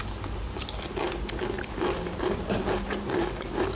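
Paprika Pringles potato crisps being chewed with the mouth close to the microphone: a string of short, irregular crunches.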